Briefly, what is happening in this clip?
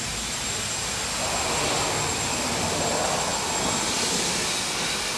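Steam locomotive Jeddo Coal 85, a 1927 Vulcan 0-4-0T saddle tank, hissing steadily.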